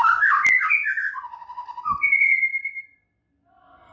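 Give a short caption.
White-rumped shama singing.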